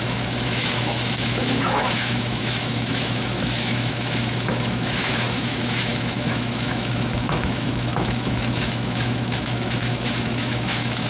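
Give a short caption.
Fried rice with shrimp and vegetables sizzling in a stainless steel frying pan as it is stir-fried with a wooden spatula, mixing in the sauces just added. There are frequent light scrapes and taps of the spatula on the pan over a steady low hum.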